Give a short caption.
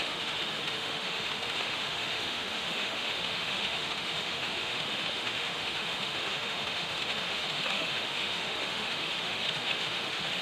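Steady hiss of river water flowing, even and unbroken throughout.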